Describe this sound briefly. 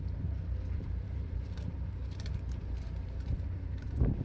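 Steady low drone of an idling ship's engine, with a faint steady whine above it. Scattered light clicks and rustles sound over the drone.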